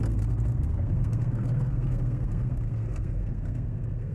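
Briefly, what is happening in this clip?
De Tomaso Pantera's V8 engine running at speed on the track, heard from inside the car with rough road and wind noise.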